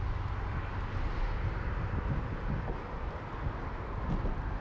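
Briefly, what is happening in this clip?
Road traffic going by a moving bicycle on a wet road: a steady rush of passing cars and tyre hiss that swells and fades several times, over a constant low rumble.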